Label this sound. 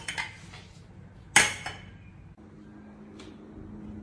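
cat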